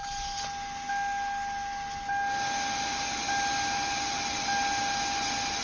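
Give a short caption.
Toyota Camry/Solara 3.0 L V6 engine started after an oil change and left idling to circulate the new oil, with a steady high tone sounding over it.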